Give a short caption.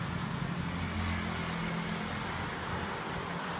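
Road traffic: a motor vehicle's engine hum over a steady rush of road noise.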